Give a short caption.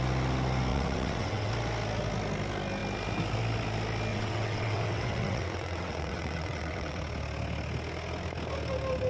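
Diesel engine of a Mahindra 475 tractor pulling a fully loaded trailer.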